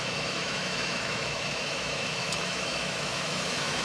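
Steady, faint background hum and hiss with no distinct event, like a distant engine or traffic noise carried on the night air.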